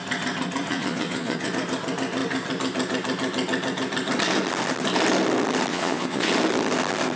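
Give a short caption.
2005 Honda VTX1800F's big V-twin idling steadily through Vance & Hines aftermarket exhaust pipes, with a fast, even pulse.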